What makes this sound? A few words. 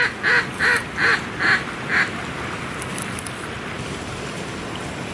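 duck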